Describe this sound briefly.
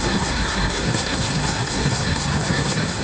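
Homemade single-cylinder steam engine with a copper-pipe cylinder running fast, its piston driving a flywheel: a steady rapid chuffing clatter with steam hissing.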